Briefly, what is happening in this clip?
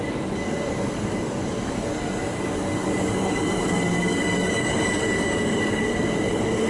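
Class 375 Electrostar electric multiple unit pulling away from the platform, its traction motor whine rising steadily in pitch as it gathers speed over a steady high tone.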